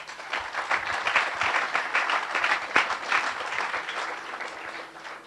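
Audience applauding: many hands clapping, building up in the first second and fading away near the end.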